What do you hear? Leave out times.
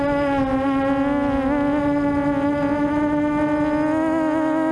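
QAV400 quadcopter's electric motors and propellers buzzing in flight.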